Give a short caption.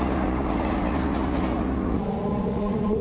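Suburban electric multiple-unit (EMU) train running, a dense rumble with a steady hum.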